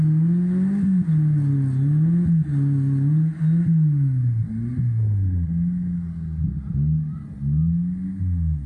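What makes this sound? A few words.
4x4 engine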